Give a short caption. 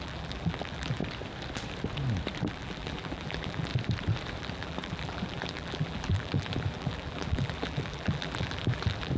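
Rain falling, a steady hiss with many sharp, irregular drop ticks landing close by.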